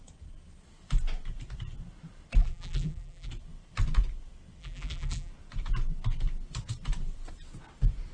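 Typing on a computer keyboard: short runs of key clicks with brief pauses between them.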